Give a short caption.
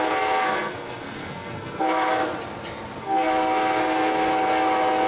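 Amtrak P40-8 locomotive heard from the cab, running steadily with a regular clickety-clack of wheels over rail joints.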